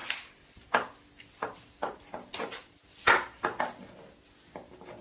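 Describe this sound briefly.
Irregular light taps and clicks of a plastic Play-Doh mould and fingers on a wooden tabletop while modelling dough.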